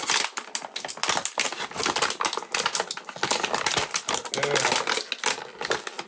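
Stiff clear plastic action-figure packaging crackling and clicking in quick, irregular bursts as it is handled and pried open.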